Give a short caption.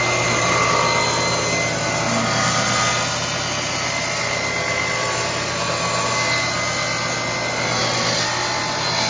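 Table saw running, its blade cutting a notch along the length of a wooden frame strip as it is fed through.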